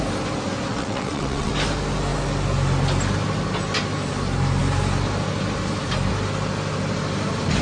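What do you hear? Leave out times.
JCB 3DX backhoe loader's diesel engine running under digging load, its level rising and falling as the hydraulic arm works. Several sharp knocks and clanks from the bucket and boom.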